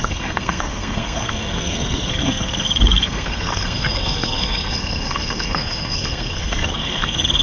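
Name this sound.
insects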